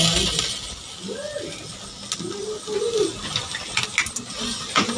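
Birds grilling over charcoal embers on a wire grill: a brief hiss of sizzling at the start, then scattered sharp pops and clicks. Two faint wavering calls sound in the background.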